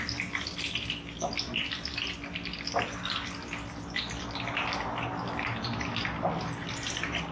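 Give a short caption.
Hot oil sizzling in a wok as tongkol fish and chilies fry, with a steady hiss and many scattered sharp crackles and pops.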